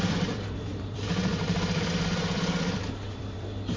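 Sewing machine stitching a seam through softshell fabric in short stop-start runs: it stops about half a second in, runs again for nearly two seconds, and starts once more near the end. Its motor keeps a steady low hum in the pauses.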